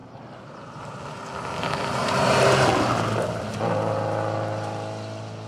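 Rally car passing at speed on a dirt stage: the engine note builds as it approaches, is loudest about two and a half seconds in, drops in pitch a second later as it goes by, then fades away.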